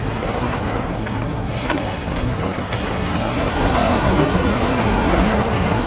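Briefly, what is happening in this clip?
Surf breaking and washing up the beach.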